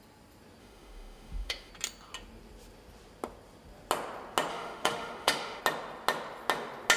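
Hand hammer striking metal on an engine part in hand assembly: a few light clinks, then a steady run of nine sharp metallic taps, about two a second, each with a short ring, stopping abruptly.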